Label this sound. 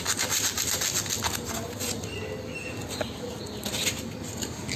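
sandpaper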